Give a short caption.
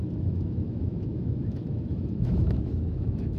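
Cabin noise of an Airbus airliner rolling down the runway after landing.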